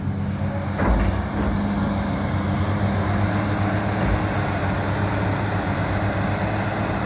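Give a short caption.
Hitachi EX400LC-3 excavator's 305 hp Isuzu diesel engine running steadily under hydraulic load as the machine digs and swings, with a low, even engine drone.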